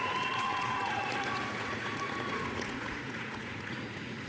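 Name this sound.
applause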